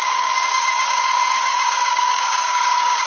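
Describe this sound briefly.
Metal lathe boring out the inside of a centrifugally cast aluminium billet with a boring bar: a steady cutting noise with a high whine.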